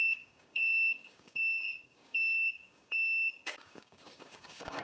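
Two-post car lift's lowering warning beeper: a high, steady beep repeated about every 0.8 s, five times, the signal that the lift is coming down. The beeping stops about three and a half seconds in, followed by light clicks and knocks.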